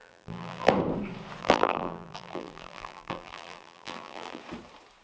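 Wooden blocks and a wooden skid frame knocking and scraping on a stone floor as a heavy wood stove is shifted by hand. Two sharp knocks come about a half and one and a half seconds in, followed by lighter knocks and scrapes.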